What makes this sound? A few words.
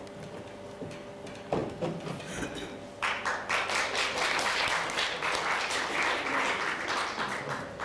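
applause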